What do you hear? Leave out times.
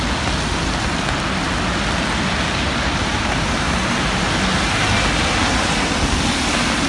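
Traffic on a rain-wet city street: tyres hissing on wet asphalt as cars pass, the hiss swelling and fading, over the steady hiss of rain.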